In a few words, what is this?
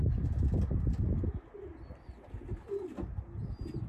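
pigeons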